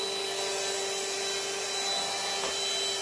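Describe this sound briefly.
Dirt Devil Dynamite corded stick vacuum running steadily, a continuous motor whine and rush of air as it is pushed over a wood floor.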